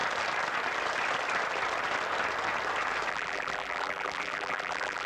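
Audience applauding: many people clapping together at a steady, even level.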